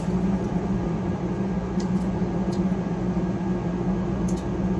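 Steady low hum and hiss of room background noise, with a few faint clicks partway through.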